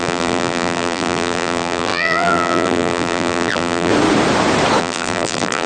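A black cat meows once, a wavering call of under a second, then gives a short cry that drops sharply in pitch about a second and a half later. Near the end there is a quick cluster of sharp clicks and scrapes.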